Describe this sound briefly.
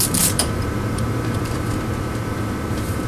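Handled data cables clicking and scratching against the plastic form-up guide of a patch panel as they are pressed into place.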